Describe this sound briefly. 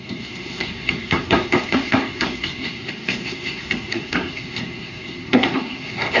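Metal spatula scraping and tapping on a flat tawa as frying cashew patties are turned over, in several short bursts, over a faint sizzle of the patties cooking in a little oil.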